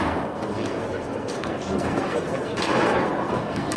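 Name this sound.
foosball table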